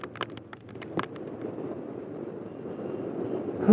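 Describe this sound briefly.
Heavy rain pouring steadily onto a street and pavement. Before it, muffled knocks and scuffs of the camera being handled while walking, ending in a short loud sound that falls in pitch just before an abrupt cut to the rain.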